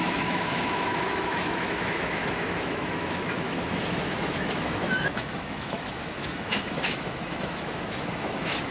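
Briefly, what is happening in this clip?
A Class 56 diesel locomotive hauling a rake of coal hopper wagons runs past with a steady low engine drone and wagon rumble that grows louder.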